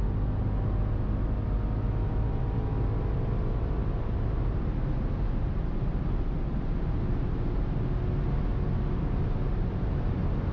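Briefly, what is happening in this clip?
BMW 330e xDrive Touring plug-in hybrid's 2.0-litre turbo four-cylinder petrol engine at full-throttle acceleration from a standstill, heard from inside the cabin. Its pitch climbs through each gear and drops at each upshift of the 8-speed automatic.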